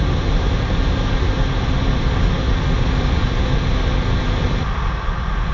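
Steady roar of jet engines and rushing air, heard from a camera on a Blue Angels F/A-18 in close formation flight. The sound thins slightly about four and a half seconds in.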